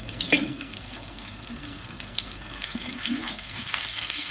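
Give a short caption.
Coho salmon steak frying in oil in a nonstick pan, a steady sizzle with fine crackles in the last stage of cooking.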